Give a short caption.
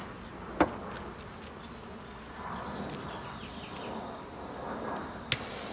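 Feral honeybees buzzing in a steady hum, with three sharp clicks.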